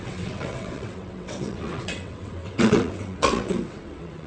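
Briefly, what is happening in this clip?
About five sharp knocks and clanks on a metal stepladder as a person steps down its rungs and handles the top.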